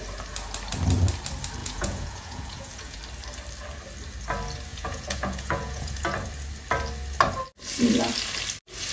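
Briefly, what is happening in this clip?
Onion and spice masala sizzling in a metal pot as it is stirred with a wooden spoon, the spoon scraping and knocking on the pan.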